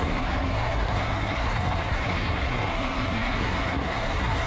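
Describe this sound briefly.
Engine of a heavy diesel farm machine running steadily.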